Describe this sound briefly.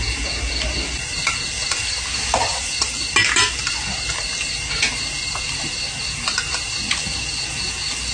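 Scattered clicks and taps of chopsticks and tongs against bowls and metal pans at a tabletop moo kratha grill-hotpot.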